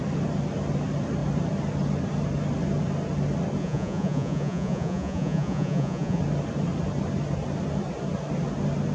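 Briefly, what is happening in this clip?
A steady, unbroken low mechanical hum over a constant wash of noise, with no changes in pitch or level.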